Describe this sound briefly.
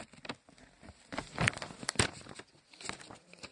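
Taped packaging being torn and crumpled open by hand: irregular crinkling and tearing with a few sharp snaps.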